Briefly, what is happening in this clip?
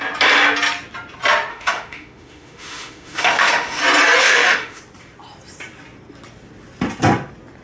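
Steel notched trowel scraping and spreading thinset tile mortar in separate strokes, with clinks of metal against the mortar bucket.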